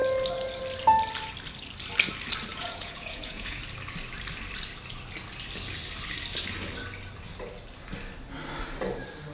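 Water running from a tap into a washbasin while hands are washed under the stream, with small splashes and drips.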